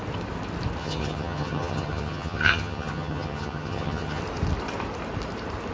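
Ginger-garlic paste frying in hot oil with onion paste: a steady sizzle with fine crackles, and one brief, sharper sound about two seconds in.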